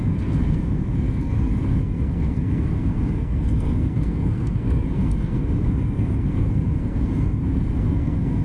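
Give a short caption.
Airliner cabin noise on final approach: a steady low rumble of the jet engines and airflow, with a faint steady whine.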